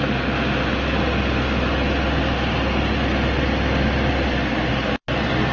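Excavator's diesel engine running steadily, a low hum with a hiss over it. The sound cuts out for a moment about five seconds in.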